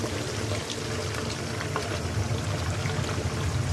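Chicken pieces frying in hot oil in a wok, sizzling steadily with scattered small crackles as plain yogurt is poured over them.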